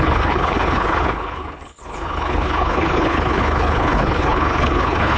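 Tractor engine running steadily at a low idle with a knocking beat; it fades almost away about two seconds in and comes straight back up.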